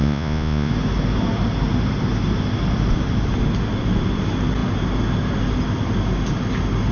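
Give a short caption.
Steady low droning hum with an even rushing noise over it, unchanging, with no clear events.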